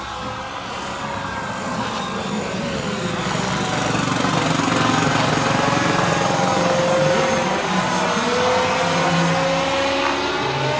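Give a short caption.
Turbine-powered radio-controlled Bell 206 JetRanger scale model helicopter in flight: a steady turbine whine with rotor noise.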